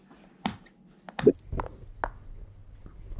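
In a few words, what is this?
container and shoelaces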